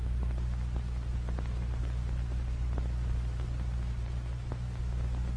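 Background noise of an old film soundtrack: a steady low hum and hiss with a scattered few faint clicks and crackles.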